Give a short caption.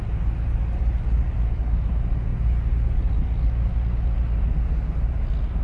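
Steady low engine rumble from a large container ship leaving its berth, even throughout with no distinct events.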